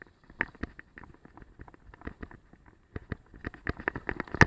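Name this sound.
mountain bike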